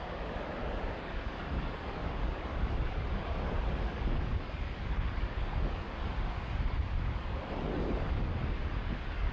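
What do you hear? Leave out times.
Shallow river rushing over rocks, a steady roar of water with wind buffeting the microphone.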